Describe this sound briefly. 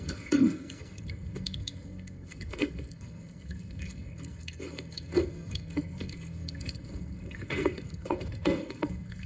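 Metal spoon pressing and scraping wet blended coconut against a mesh strainer over a stainless steel pot, squeezing out coconut milk.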